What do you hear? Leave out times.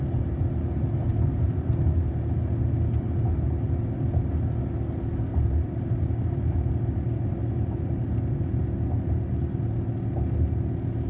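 Steady low rumble of road and engine noise heard inside a moving car's cabin, with a constant hum over it.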